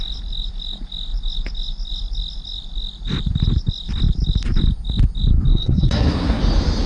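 A cricket chirping in even pulses, about four a second, with a few soft footsteps in the middle. Near the end the chirping cuts off abruptly and gives way to a steady outdoor hiss.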